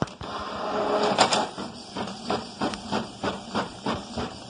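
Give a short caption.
Canon MX920-series inkjet printer printing a page: a couple of sharp clicks as it starts.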